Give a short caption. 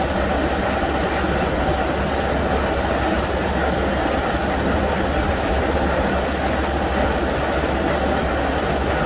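Fuel tanker truck's diesel engine and fuel-offloading pump running steadily, pumping fuel out through the hoses.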